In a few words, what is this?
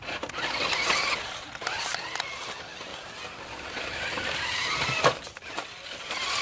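RC car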